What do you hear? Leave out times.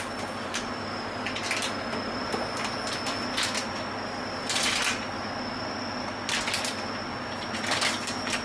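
Kitchen items being handled.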